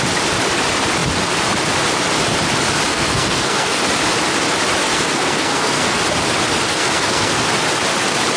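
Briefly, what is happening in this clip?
Waterfall rushing: a steady, even wash of falling-water noise that holds level throughout.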